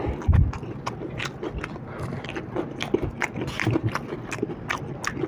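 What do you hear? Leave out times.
Close-miked chewing and crunching of deep-fried mirchi pakoda, green chillies fried in gram-flour batter, heard as irregular crisp clicks throughout.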